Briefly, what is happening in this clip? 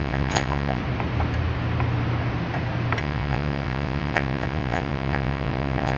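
Scattered light metallic clicks and taps of a wrench on the brake line fittings of the master cylinder, over a steady background hum.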